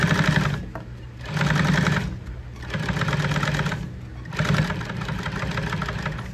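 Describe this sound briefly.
Industrial sewing machine stitching welt cord onto vinyl in short runs.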